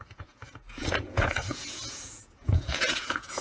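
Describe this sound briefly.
A sheet of paper being folded in half and creased by hand, with irregular rustling and scraping of the paper sliding over the table.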